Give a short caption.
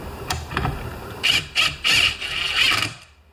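Cordless power driver running in short bursts, driving screws into the recoil-starter cover of a Homelite XP 1020 chainsaw. There are clicks of handling first.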